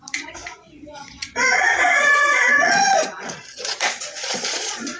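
A rooster crows once, a pitched call of about a second and a half starting roughly one and a half seconds in. About four seconds in there is a single sharp click.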